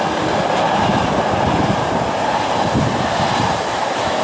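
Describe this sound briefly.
Class 88 locomotive arriving with a long container freight train.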